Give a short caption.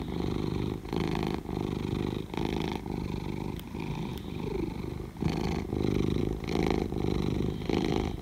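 An elderly cat, 17 years old, purring steadily right against the microphone, the purr swelling and easing in a regular rhythm with each breath.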